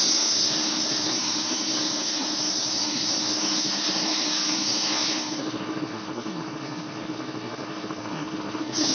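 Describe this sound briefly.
Large lathe facing a steel flange.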